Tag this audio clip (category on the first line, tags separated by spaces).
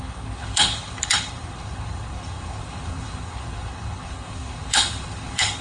Sound effects > Objects / House appliances
home household lamp switch